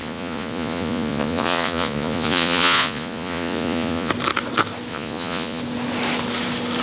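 Dry moss rustling and crackling in short bursts as it is spread and pressed onto a straw wreath, over a steady hum and hiss.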